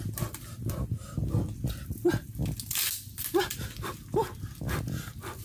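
Rotting mangrove wood being pried and torn apart by hand, with repeated cracking and splintering and a sharp snap about two and a half seconds in. A few short yelps cut through, the loudest sounds here.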